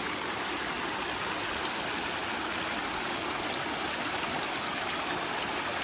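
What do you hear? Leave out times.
River water flowing, a steady continuous rush of moving water with no breaks or changes.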